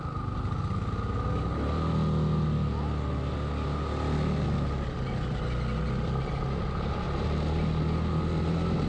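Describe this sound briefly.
Motorcycle engine pulling up a steep climb, held at steady revs for much of the time.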